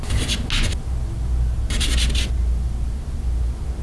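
Chalk scratching on a blackboard in two short strokes, the first about half a second in and the second about one and a half seconds in, with a sharp tap of the chalk against the board during the first.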